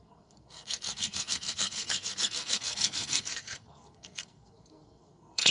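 Hand saw cutting through a branch of a hoa mua (Melastoma) stump: quick back-and-forth strokes, about four or five a second, for about three seconds. A brief loud noise near the end.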